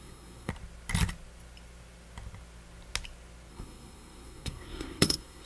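A few scattered small clicks and taps, the strongest about half a second in, as a small flathead screwdriver tightens the brass top post screws on a rebuildable dripping atomizer's deck.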